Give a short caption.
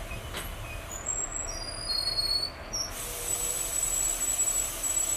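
Indian Railways passenger train rolling slowly, its wheels squealing faintly in thin high tones.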